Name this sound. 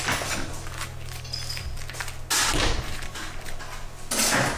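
candy handling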